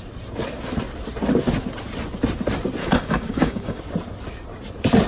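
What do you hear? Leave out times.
Large cardboard boxes being handled: an outer shipping carton is flipped over and a long inner box is pulled out of it. Cardboard rubs and scrapes.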